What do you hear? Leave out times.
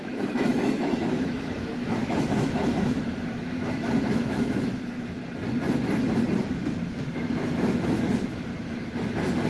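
Pacific National 82 class diesel-electric locomotive passing.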